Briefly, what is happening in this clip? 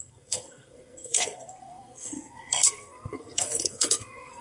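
Handling noise from the sections of a hollow carbon fishing rod (Fenwick HMX 562): a string of sharp, irregular clicks and light knocks as the pieces are turned over and tapped in the hands.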